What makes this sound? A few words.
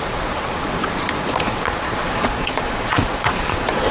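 clicks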